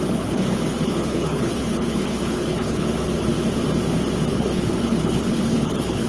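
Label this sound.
car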